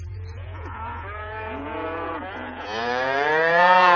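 Cows mooing, several calls in turn. The longest and loudest, about two and a half seconds in, rises and falls in pitch.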